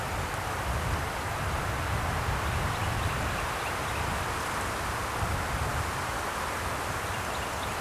Ozone National Forest - Ozone Recreation Area & Campground
Sounds of the Ozone Recreation Area & Campground inside the Ozone National Forest. The wind started to pickup so the sound of the wind in the trees can be heard.